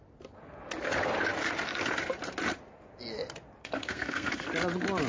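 Homemade tracked robot's drive and track links clattering rapidly as it is driven against a log held fixed in its path, in two bursts: one of about two seconds starting about half a second in, and another in the second half, with a short voice near the end.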